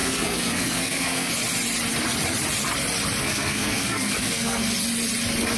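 Automatic cap assembly machine running: a steady mechanical din from its vibratory bowl feeder and assembly stations, with a constant low hum.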